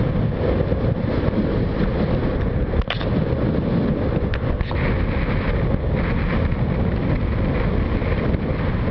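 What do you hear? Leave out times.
Wind buffeting an action camera's microphone while a kiteboard planes fast over choppy water: a loud, steady rush with no let-up.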